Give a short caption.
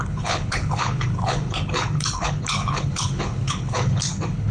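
Close-up eating sounds: a person chewing a spicy long-bean salad, with many irregular wet mouth clicks and crunches. A steady low hum runs underneath.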